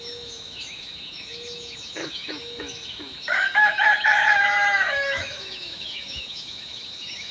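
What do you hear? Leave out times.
Early-morning rural birdsong: scattered bird calls over a steady high-pitched tone.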